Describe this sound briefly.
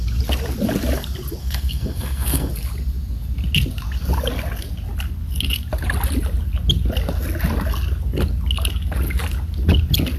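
Kayak paddle strokes in calm river water: irregular small splashes, drips and light knocks over a steady low rumble.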